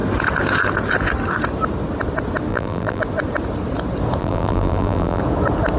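Kitchen knife blade sawing and scraping at the rubber skin of a frozen water balloon: a string of light, irregular ticks and scratches, thickest about half a second to a second in.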